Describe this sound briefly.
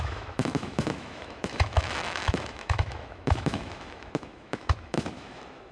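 Weco professional fireworks display: aerial shells bursting in a fast, irregular run of sharp bangs.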